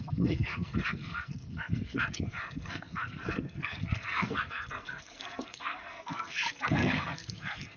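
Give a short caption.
Several huskies play-fighting, giving short, irregular barks and yips as they wrestle.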